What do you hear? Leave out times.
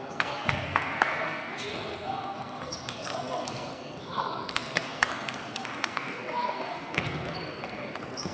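Table tennis balls clicking off bats and tables in irregular rallies at several tables, each hit with a short high ping, echoing in a large hall over indistinct voices.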